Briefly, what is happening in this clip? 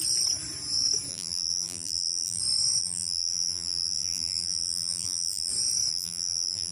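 Crickets chirping steadily in a dense, pulsing chorus.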